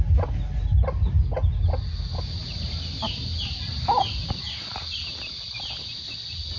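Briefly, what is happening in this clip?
A gamefowl hen clucking in short, repeated calls to her chicks, with a low rumble underneath.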